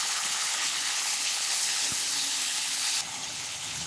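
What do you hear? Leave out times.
Onions sizzling in hot oil in a metal pan.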